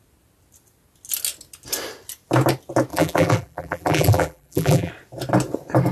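Pens being handled and set down on a table, a run of short clicks and clatters. The sounds begin after about a second of silence.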